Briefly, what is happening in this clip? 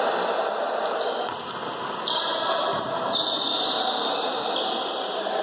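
A volleyball being played in a large, echoing gymnasium: the ball struck by hand during a serve and rally, with hits and landings on the court.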